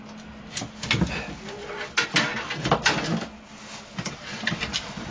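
Handling noises from a plastic-and-metal CCTV DVR recorder and its cables being moved about on a particleboard shelf: an irregular string of clicks, knocks and rustles, busiest and loudest from about one to three and a half seconds in.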